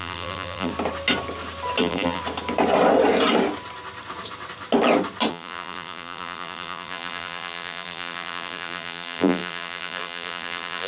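Steel ladle scraping and knocking against an aluminium pot while stirring a thick potato masala, in a few short bouts of clinks and rasps, with a single sharp knock near the end.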